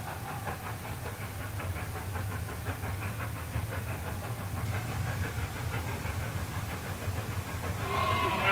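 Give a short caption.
Steam train running at a distance: a steady low rumble with a run of faint repeating beats.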